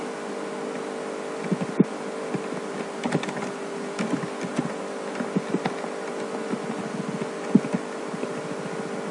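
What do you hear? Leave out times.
Computer keyboard typing: irregular, quick keystrokes over a steady faint hum.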